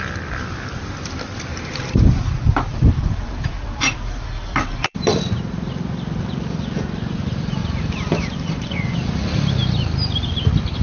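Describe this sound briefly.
A knife knocking a few times on a wooden chopping board as meatballs are cut, sharp single knocks over a quiet outdoor background.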